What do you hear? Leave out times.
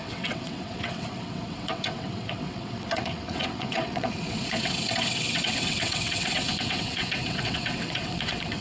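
Socket ratchet clicking in irregular runs as the carburetor's two mounting bolts are run down on a Briggs & Stratton Quantum mower engine.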